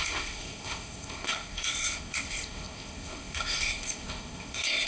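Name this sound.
cutlery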